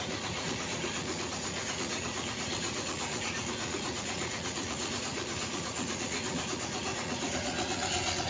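Top-loading washing machine running: a steady mechanical hum with several steady tones, getting a little louder near the end as a higher tone comes in.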